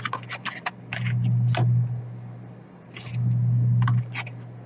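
Tarot cards being handled on a table: a scatter of light clicks and taps as cards are picked up, slid and laid down. A low steady hum comes in twice, briefly.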